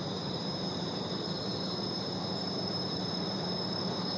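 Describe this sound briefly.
Crickets trilling in a steady, high-pitched chorus, with a faint low hum beneath.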